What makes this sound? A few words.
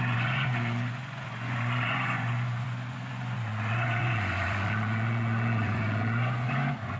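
truck exhaust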